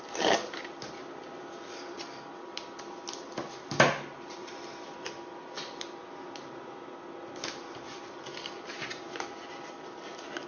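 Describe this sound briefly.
Hands handling cardstock and strips of adhesive tape: paper rustling, sliding and tapping on a craft mat in short scattered bursts.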